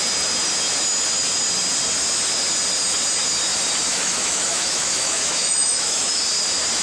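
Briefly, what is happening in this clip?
Loud, unchanging roar of foundry machinery with a strong high hiss and faint steady whine-like tones over it.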